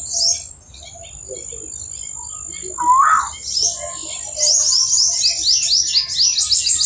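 Wild birds calling: a short rising whistled note about 3 seconds in and again at the end, and a fast run of high, falling chirps through the second half. A steady, thin high-pitched tone runs underneath.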